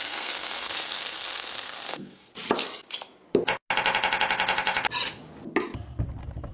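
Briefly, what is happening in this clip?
Close-miked kitchen prep sounds: sauce poured into a glass bowl, knocks and clinks of utensils against glass and metal, and scraping.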